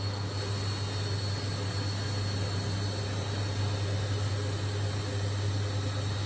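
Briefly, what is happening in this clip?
Centrifugal oil filter running, its electric motor giving a steady hum with a faint high whine above it.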